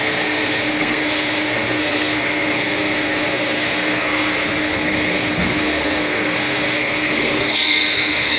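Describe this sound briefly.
CNC lathe with live tooling running a machining cycle: a steady hum under high motor whines that rise and step in pitch several times as the spindle and live tool speed up and change speed.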